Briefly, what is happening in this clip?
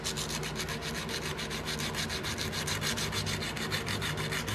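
180-grit sandpaper rubbed by hand in quick back-and-forth strokes over a small piece of embossed thin tin, wearing down the raised pattern.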